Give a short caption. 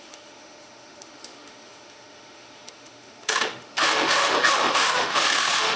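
Cordless impact driver hammering bolts loose on a mower deck's bent plate.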